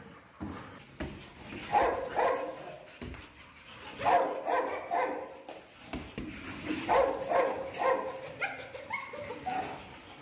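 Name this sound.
dog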